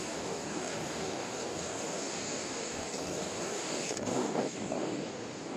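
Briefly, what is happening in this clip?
Freefall wind rushing over a skydiving camera's microphone.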